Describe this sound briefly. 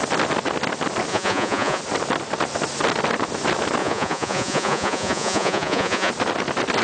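Jet boat running at speed over calm water: a steady rush of engine and water, overlaid by wind buffeting the microphone.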